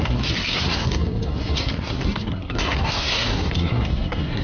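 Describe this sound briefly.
Mountain bike riding fast over a dirt trail: wind buffeting the camera microphone as a low rumble, with tyre noise and the bike rattling over bumps in many short clicks.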